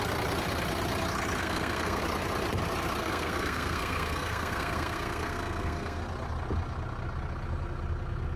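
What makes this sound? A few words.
truck engine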